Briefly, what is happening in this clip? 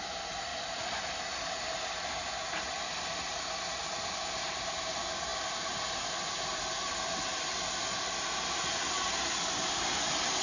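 GWR 2800 class 2-8-0 steam locomotive hauling a goods train into a station, with a steady rumble and hiss.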